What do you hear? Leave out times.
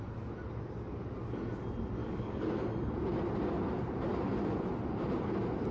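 Running noise of a commuter electric train heard from inside the car.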